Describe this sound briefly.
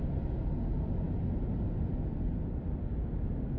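A car driving along a road: a steady low rumble of tyres and engine.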